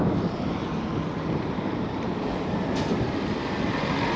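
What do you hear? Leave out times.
Wind rushing over the camera microphone and rolling noise from a bicycle being ridden along.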